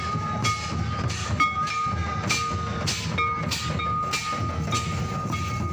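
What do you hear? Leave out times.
Traditional folk drums, among them a large bowl-shaped kettle drum, beating a steady driving rhythm for a line dance, with a high held tone that keeps breaking off and starting again over the drumming.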